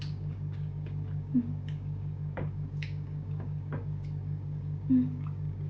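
Eating noises of a person eating rice by hand: scattered short wet smacks and clicks of chewing and lips, with two brief hummed 'mm's, about one and a half seconds in and near the end, over a steady low hum.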